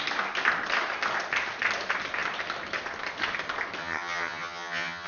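A small audience applauding, the clapping gradually dying down.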